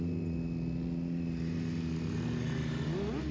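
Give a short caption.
Motorcycle engine held at steady revs through long wheelies. The note sags and climbs back up a couple of times as the throttle is eased and reopened.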